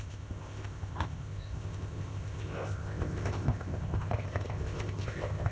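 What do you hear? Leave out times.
Off-road vehicle driving down a rough trail.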